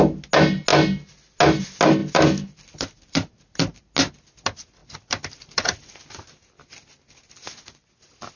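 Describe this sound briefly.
Hollow plastic traffic cones being handled and pulled apart from a stack: repeated knocks and thunks of plastic on plastic, with rubbing and scraping in between.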